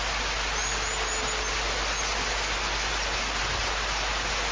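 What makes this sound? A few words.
ambience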